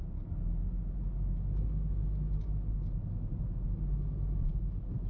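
Car engine and road rumble heard from inside the cabin as the car drives slowly, a steady low hum.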